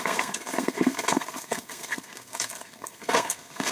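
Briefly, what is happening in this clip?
Crabs being shaken out of a wire-mesh trap into a plastic bucket.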